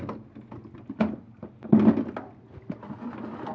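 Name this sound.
running water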